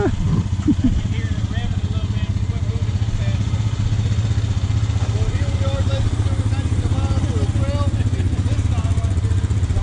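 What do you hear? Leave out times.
ATV engines running at trail speed, a steady low drone.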